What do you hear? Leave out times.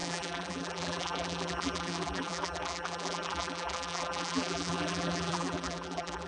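Small waves breaking and washing up onto a sandy beach.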